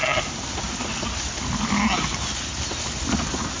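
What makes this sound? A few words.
sheep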